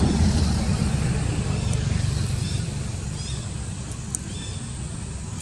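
Low rumble of a motor vehicle passing, swelling near the start and slowly fading away, with a few faint short high chirps over it.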